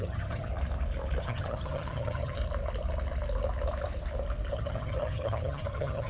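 Water running steadily into the stone basin of a Shinto shrine's temizuya, the purification fountain where hands are rinsed before prayer.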